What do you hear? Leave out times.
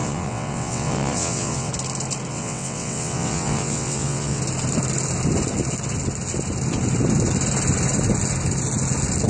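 Tractor diesel engine running steadily while it pulls a trail-type rotary cutter mowing dry grass.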